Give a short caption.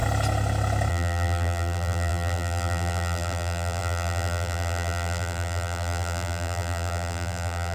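Swaraj tractor's diesel engine running steadily as it pulls a tillage implement through a field.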